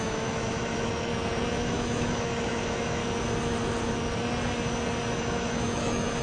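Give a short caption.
Electric motor and propeller of a C1 Chaser FPV flying wing, heard from the onboard camera and droning at a steady pitch with a high whine above it and a hiss of air.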